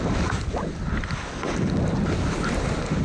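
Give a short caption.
Skis hissing as they slide and turn through fresh snow, with wind rushing over the microphone, and scattered light clicks throughout.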